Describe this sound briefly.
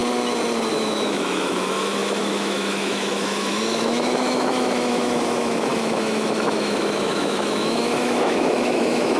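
Motorcycle engine running during a slow convoy ride.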